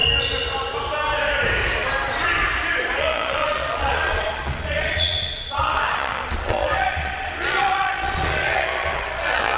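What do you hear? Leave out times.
Dodgeballs repeatedly bouncing on a wooden gym floor and smacking off players, with many sharp hits throughout, amid overlapping shouts and chatter from the players, echoing in a large gymnasium.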